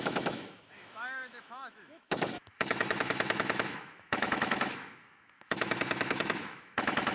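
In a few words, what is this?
machine gun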